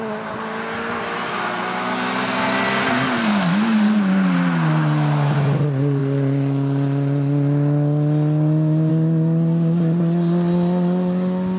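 Honda Civic hatchback's engine running hard through an auto-slalom course, held at steady high revs, then dipping and dropping in pitch about three and a half seconds in as the car slows for a turn. It pulls on with a slowly rising pitch until the sound cuts off suddenly near the end.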